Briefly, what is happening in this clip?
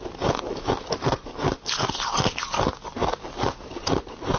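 Close-up crunching and chewing of a mouthful of freezer frost.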